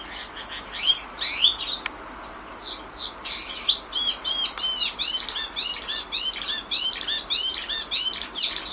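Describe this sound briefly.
Domestic canary singing.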